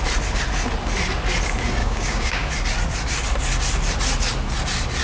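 Paintbrush scrubbing paint across paper in many short, quick strokes, a faint dry brushing and rubbing.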